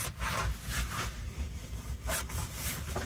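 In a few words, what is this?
book pages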